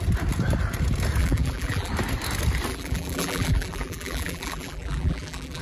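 Wind buffeting a handheld camera's microphone during a walk: an uneven low rumble that rises and falls in gusts.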